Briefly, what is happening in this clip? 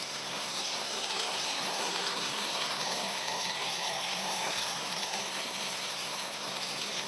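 Bing gauge 1 tinplate electric locomotive running on tinplate track: a steady mechanical rattle from its motor gearing and wheels on the rails.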